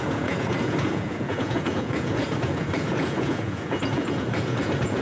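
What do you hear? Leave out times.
Passenger train carriages rolling past close by, their wheels clattering over the rail joints in a quick, uneven clicking over a steady rumble.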